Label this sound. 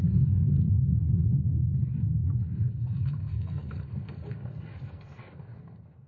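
rumble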